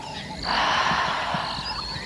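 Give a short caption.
Soft background ambience of small birds chirping and warbling in short repeated calls.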